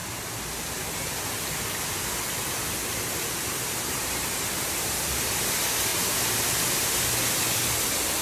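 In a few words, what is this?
waterfall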